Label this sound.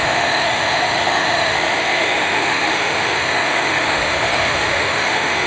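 hair dryer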